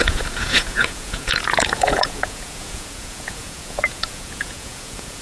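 Water splashing and slapping against an action camera's housing as it dips into a lake beside a bass being released: a run of sharp splashes and knocks in the first two seconds or so, then muffled underwater quiet with a few faint clicks.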